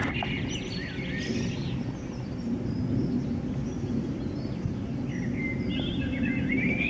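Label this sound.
jet aircraft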